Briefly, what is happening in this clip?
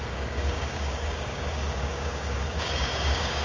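Steady flame noise from a glassworking torch playing on a glass tube turning in a glass lathe, over a low rumble.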